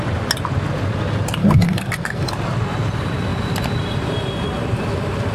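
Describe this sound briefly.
Steel ladle and spoon clinking against steel pots, cups and a dosa griddle in a series of light clicks.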